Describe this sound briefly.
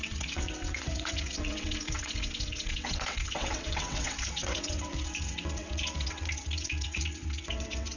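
Hot oil sizzling and crackling in a kadai as freshly fried prawns are lifted out, the frying just finished and the flame turned down.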